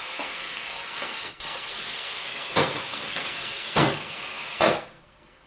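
CRT television hissing with static from a lost signal, with three sharp knocks as the set is struck on top; the hiss stops near the end.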